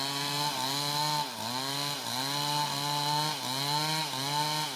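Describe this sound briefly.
Two-stroke chainsaw ripping a felled coconut-palm trunk lengthwise into planks. The engine's pitch dips and recovers over and over as the chain bogs under load in the cut.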